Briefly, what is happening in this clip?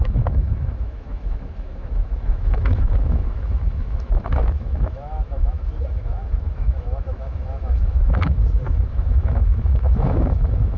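Wind buffeting the microphone of a camera in a moving car: a heavy low rumble that rises and falls, with road noise underneath.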